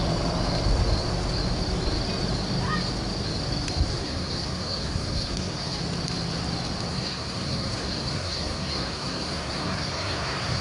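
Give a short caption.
Crickets chirping steadily in a high, pulsing band over outdoor background hiss, with a few faint isolated knocks.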